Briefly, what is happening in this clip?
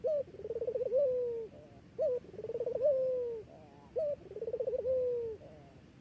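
Male Barbary (ringneck) dove cooing over and over.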